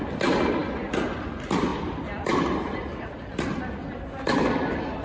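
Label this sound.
tennis ball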